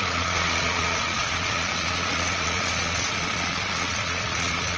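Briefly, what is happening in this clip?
Diesel engines of tractors and loaded trucks running on a muddy track, a steady low engine drone throughout.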